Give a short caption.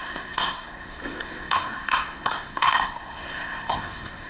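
Sharp metallic clacks from a Penn 750ss spinning reel as its bail is flipped over and snaps shut, about nine at irregular intervals.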